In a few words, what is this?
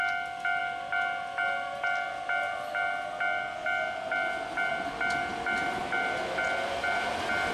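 crossing bell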